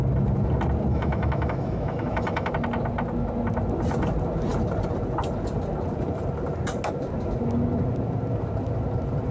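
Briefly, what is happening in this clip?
Vehicle on the move: a low engine and road rumble that swells and eases.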